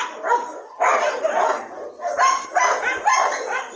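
Two dogs play-fighting, giving short yips and barks in quick succession.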